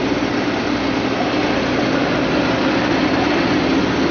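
ARB twin onboard air compressor running steadily as it airs up four tires at once, a constant mechanical drone with a steady hum.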